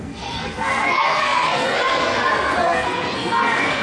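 A large crowd of schoolchildren talking and calling out all at once in a gymnasium, swelling about a second in.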